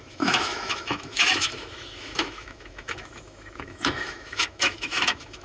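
Scattered clicks, knocks and scraping as a graphics card is worked loose and pulled out of its motherboard slot in an open PC case. The loudest is one sharp click about four seconds in.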